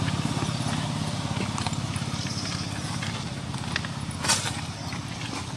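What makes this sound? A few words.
outdoor ambience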